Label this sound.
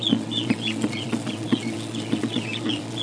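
duckling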